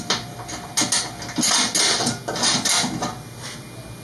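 Hands handling a plywood blower box, giving a run of irregular knocks, clatters and scrapes that is busiest in the middle and dies away after about three and a half seconds.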